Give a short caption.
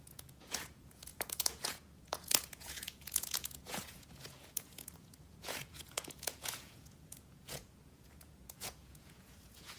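Thick pink slime being stretched, folded and squeezed in the hands, giving a run of small sticky crackles and pops.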